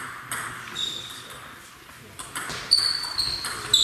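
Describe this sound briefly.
Table tennis ball bouncing and being struck: a few isolated clicks early on.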